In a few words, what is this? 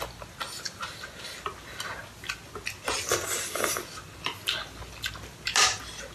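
cutlery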